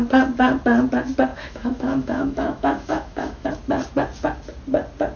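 A woman's voice in a quick, even string of short wordless syllables at a nearly steady pitch, humming or chanting in time with her arm exercise.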